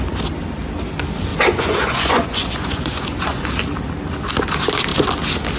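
Paper memo pads being handled and leafed through: scattered rustles of paper and light taps, the loudest just before the end.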